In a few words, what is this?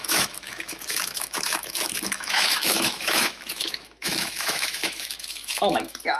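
plastic bag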